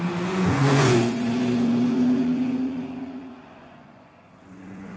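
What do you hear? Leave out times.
Porsche 911 Carrera GTS (992) twin-turbocharged flat-six engine accelerating hard, its note climbing with the revs and dropping sharply at gear changes or as the car sweeps past.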